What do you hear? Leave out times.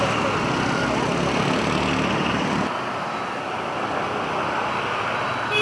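Street traffic noise with faint voices.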